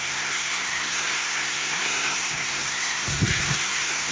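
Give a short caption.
Waterfall's steady rushing of falling water, heard close to the cascade and spray.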